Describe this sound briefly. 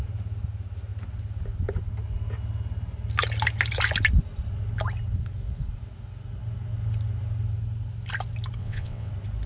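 Water sloshing, splashing and dripping in a plastic bucket as a clogged bilge pump is handled underwater and debris is picked out of it.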